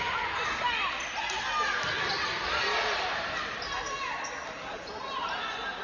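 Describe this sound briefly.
Basketball bouncing on a hardwood gym floor during play, with voices of players and spectators echoing in the gym.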